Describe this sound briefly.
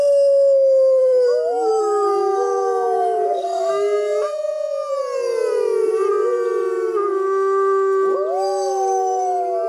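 Gray wolves howling in chorus.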